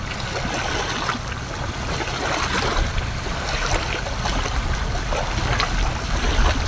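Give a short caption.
Small waves lapping over shallow sand at the water's edge, with wind rumbling on the microphone.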